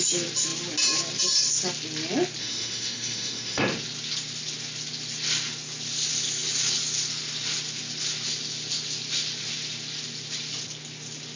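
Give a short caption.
Sauced spaghetti dropped into hot oil in a stainless steel skillet: a loud sizzle that starts at once and slowly dies down. Metal tongs and the other pan clink against the skillet now and then as the pasta is spread out.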